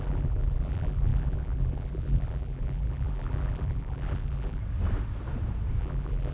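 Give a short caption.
Wind buffeting the microphone over the steady low drone of a motorboat's engine, with water washing against the hull.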